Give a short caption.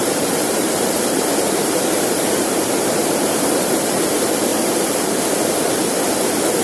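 Mountain river rushing over boulders in a small cascade: a steady, unbroken roar of white water.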